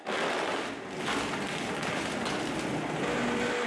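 High-powered countertop blender running at full speed, pulverising ice, kale and beets into a smoothie. A little over three seconds in it is switched off, and the motor winds down with a falling whine.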